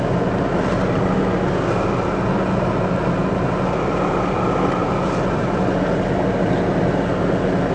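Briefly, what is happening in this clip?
Steady hum of an idling car heard from inside its cabin.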